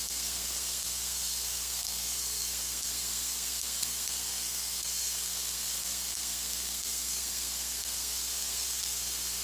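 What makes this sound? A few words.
recording noise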